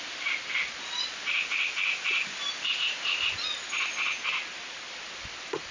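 Frogs croaking: several short runs of quick pulsed calls through the middle, with a sharp click near the start and another near the end.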